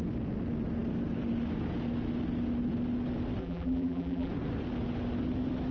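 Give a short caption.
Electric motor and propeller of an FMS 1300mm PA-18 Super Cub RC plane in flight.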